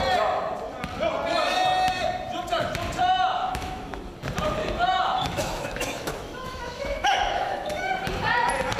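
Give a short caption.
Basketball dribbled on a hardwood gym floor, its bounces ringing in the hall, with players' and onlookers' voices shouting throughout.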